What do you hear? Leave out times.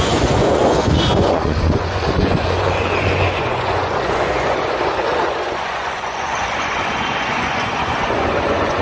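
Busy city street traffic heard while riding along: a continuous mix of auto-rickshaw, car and truck engines and tyres.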